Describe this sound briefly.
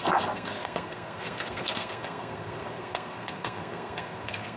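Glossy pages of a car sales brochure being handled and turned: scattered small paper clicks and short rustles.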